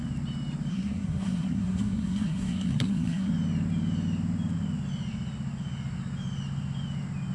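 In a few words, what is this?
vehicle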